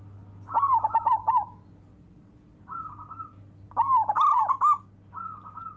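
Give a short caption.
Zebra dove (perkutut) cooing.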